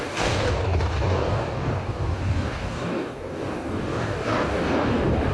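Newly opened volcanic fissure erupting: a continuous deep rumble, loudest in the first few seconds, broken by several sharp explosive bursts.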